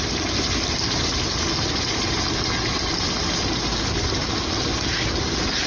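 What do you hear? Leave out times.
Red lentils sizzling in hot oil in a frying pan as they are stirred with a wooden spatula.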